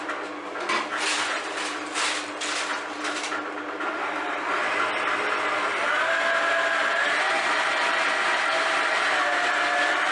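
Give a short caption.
Electric stand mixer running as it mixes cookie dough.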